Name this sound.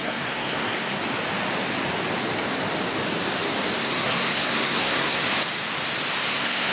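waterfall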